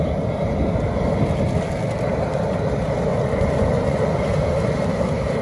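Steady roar of a propane burner firing under a crawfish boil pot, the water at a boil.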